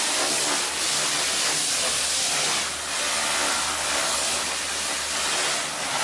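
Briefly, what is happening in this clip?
Kärcher electric pressure washer running under load, a steady motor hum with the hiss of its high-pressure water jet spraying a fabric garden parasol.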